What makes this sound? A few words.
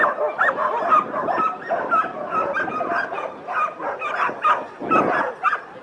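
dog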